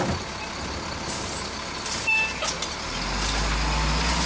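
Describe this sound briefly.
Diesel garbage truck working: engine running amid clanks and rattles.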